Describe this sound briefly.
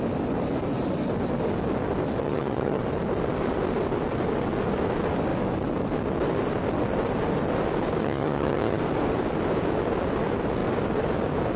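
Steady rush of wind buffeting the microphone, with water rushing along the hull, as a fishing boat runs across the lake at speed.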